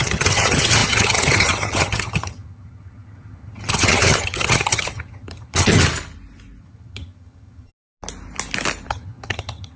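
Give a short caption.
Crinkly plastic food packaging handled in bursts: first an instant-ramen packet.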